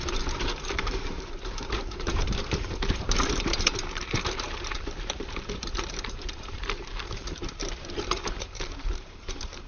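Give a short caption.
Mountain bike riding over a rough dirt trail: tyres rolling on dirt and rock, with a dense, constant rattle and clicking of the bike over the bumps.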